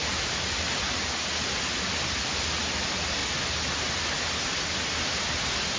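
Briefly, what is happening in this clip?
Tempesta Falls rushing steadily over its rock ledges, a constant even wash of falling water.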